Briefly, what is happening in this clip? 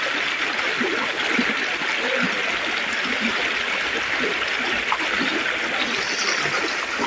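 Floodwater flowing steadily and fast, an even rushing sound that does not let up.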